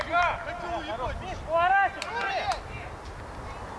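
Footballers' voices calling out on the pitch: a few short, distant shouts near the start and again about two seconds in, quieter in the last second. Low wind rumble on the microphone runs underneath.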